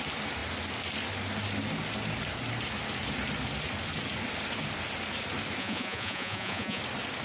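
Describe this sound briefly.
Steady rain falling, an even hiss made of many small drop impacts that does not let up.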